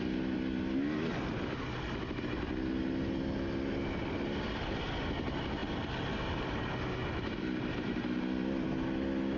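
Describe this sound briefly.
KTM two-stroke dirt bike engine running under way on a dirt trail, its pitch rising and falling with the throttle.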